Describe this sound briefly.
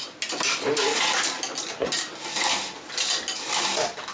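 Tennis racket being strung on a stringing machine: irregular clicks and metallic clatter of the string clamps and tools, and the string being drawn through the frame.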